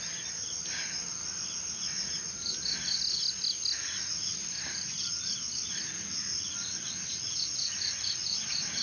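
Crickets chirring: a steady high-pitched trill, with rapid pulsed chirps repeating over it.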